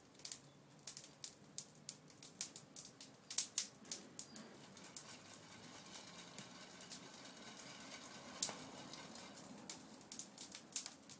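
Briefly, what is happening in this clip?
Open wood fire crackling under a pan of roasting chestnuts, with sharp, irregular pops and snaps.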